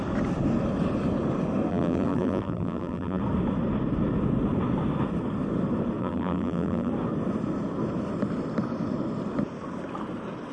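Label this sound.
wind noise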